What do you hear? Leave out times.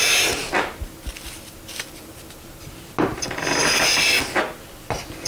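Harbor Freight No 33 bench plane taking shavings along the face grain of a board.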